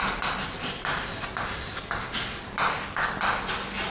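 Chalk writing on a chalkboard: a faint, irregular run of short taps and scratches as the letters are formed.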